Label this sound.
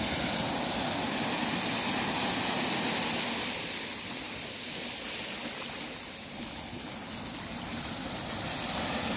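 waves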